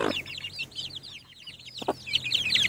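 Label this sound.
chickens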